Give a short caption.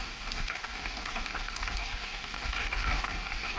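Mountain bike tyres rolling over packed snow: a dense, irregular crackle of small crunches and clicks, over a steady low rumble of wind on the microphone.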